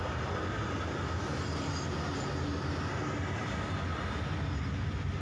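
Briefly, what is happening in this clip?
Freight train of open steel wagons rolling past close by: a loud, steady run of wheel and rail noise with no break.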